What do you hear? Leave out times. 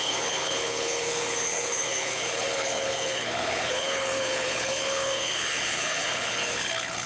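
A cordless drill gives a short burst driving a screw to mount a metal drawer slide.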